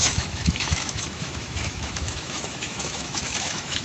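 Stiff palm-leaf strips rustling and crackling as they are plaited by hand, with a few small clicks and knocks in the first second.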